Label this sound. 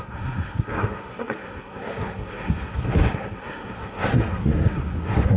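breathing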